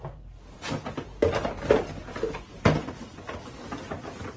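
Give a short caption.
Bottles and packaging being handled and set down on a hard surface: a run of irregular knocks and clatter with some rustling.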